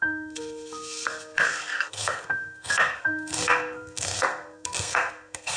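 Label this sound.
knife chopping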